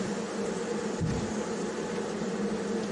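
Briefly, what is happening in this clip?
Honeybees buzzing steadily over the frames of an open hive, a dense colony hum. A few sharp knocks sound through it.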